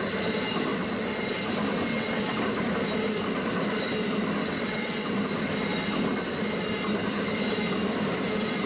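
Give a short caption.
A long grain train's hopper wagons rolling past at a level crossing, with high-pitched wheel squeal and a regular clickety-clack of the wheels.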